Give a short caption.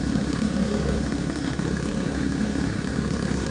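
Small gas engine on a hydraulic log splitter running steadily.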